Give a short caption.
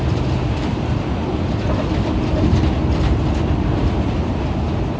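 Isuzu KL-LV280N1 city bus's diesel engine running steadily with road noise, heard from inside the cabin while under way.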